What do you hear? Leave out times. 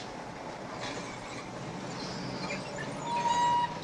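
Steady street traffic noise.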